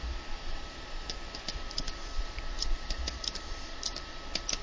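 A dozen or so faint computer mouse clicks, irregularly spaced, as points of a polygonal lasso selection are set one by one. A faint steady high tone runs underneath.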